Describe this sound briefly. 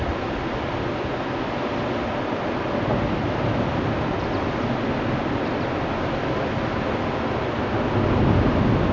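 Whitewater rapids rushing in a steady, even wash of noise.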